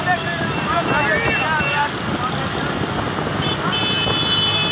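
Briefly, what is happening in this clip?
Motorbike engines and road noise on the move.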